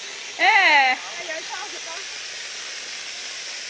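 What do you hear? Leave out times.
Ground fountain firework spraying sparks with a steady hiss.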